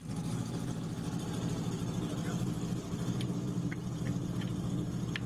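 A car engine idling steadily throughout. A couple of sharp knocks right at the start and a few light metal clinks later come from work on the wheel hub.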